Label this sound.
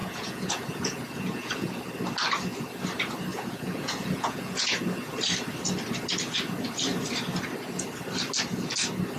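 paper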